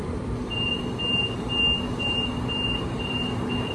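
Train door-closing warning beeps, a high beep repeating about twice a second and fading toward the end, over the steady hum and rumble of a train standing at the platform.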